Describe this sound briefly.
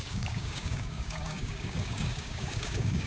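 Lake water splashing and lapping at a rocky shore as a hooked fish is scooped into a landing net, over a steady low rumble.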